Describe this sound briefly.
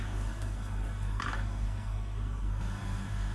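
Kitchen knife tapping and scraping lightly on a plastic cutting board: four scattered short clicks, over a steady low hum.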